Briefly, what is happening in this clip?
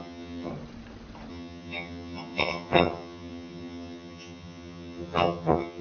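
A metal knife and fork cutting French toast on a plate: scattered clinks and scrapes of cutlery against the plate in small clusters.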